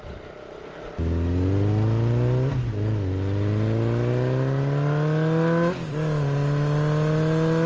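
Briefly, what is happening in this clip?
Motorcycle engine pulling away and accelerating up through the gears.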